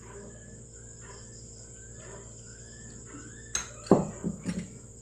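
Crickets chirring steadily in the background, with a few sharp clicks and knocks of kitchen utensils and pan handled about four seconds in.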